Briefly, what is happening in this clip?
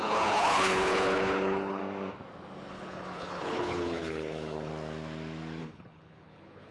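Renault Mégane RS 250's turbocharged four-cylinder engine revving hard as the rally car drives past at speed, several times over. The pitch climbs through each gear and drops back at the shifts and on braking, swelling loud as the car passes.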